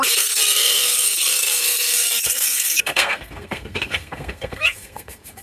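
Circular saw starting and cutting across a wooden butcher-block countertop, a loud, steady whine for about three seconds that then stops with a falling pitch. Then irregular knocks and scraping of wood as the cut-off piece is handled.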